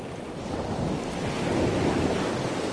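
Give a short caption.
Ocean waves and wind.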